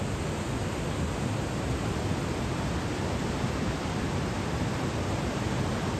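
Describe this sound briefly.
Steady rushing of a muddy mountain river in flood, churning through rapids.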